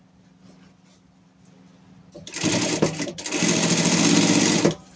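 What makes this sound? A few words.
sewing machine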